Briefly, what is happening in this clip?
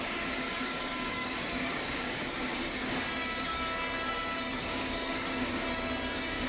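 Sawmill band saw cutting lengthwise through an old teak log, a steady, even noise.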